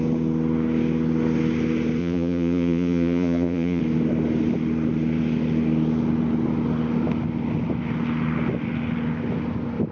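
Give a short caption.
Tow plane's piston engine and propeller running at a low steady pitch.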